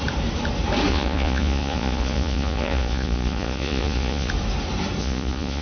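Light taps on the front-panel keys of a Panasonic MINAS servo driver, with one louder knock about a second in and a few faint short blips, over a steady low hum.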